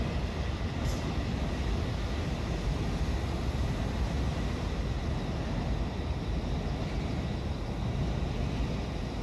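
Steady low rumble of a Seoul Line 1 rheostat-control electric train running away into the distance, fading slightly. Two faint short clicks come about a second in and again near the end.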